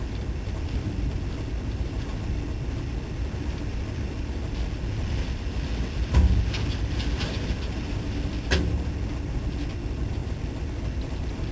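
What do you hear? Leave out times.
Steady low rumble of a freight train in tornado-force wind.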